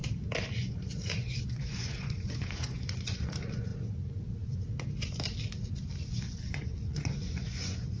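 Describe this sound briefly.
Chunks of compressed Comet cleanser powder crumbling and crunching as a bare hand squeezes and breaks them, with irregular soft crackles and crunches over a steady low hum.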